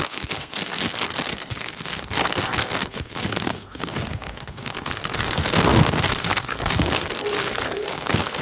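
Christmas wrapping paper being torn open and crumpled by hand: a dense crackling and ripping, loudest about six seconds in.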